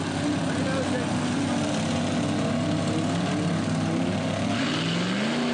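Lifted mud truck's engine running hard under load as it churns through deep mud, with its pitch rising as it revs up near the end.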